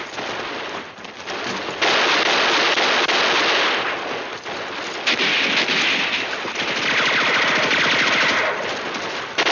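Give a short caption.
Battle sound mix from a 1960s TV war drama.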